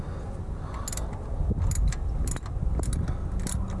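Hand ratchet wrench clicking in short, irregular runs as a bolt is turned.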